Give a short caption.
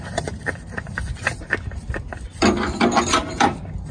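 Gloved hands screwing a new oil filter onto its mount by hand: scattered small clicks and scrapes.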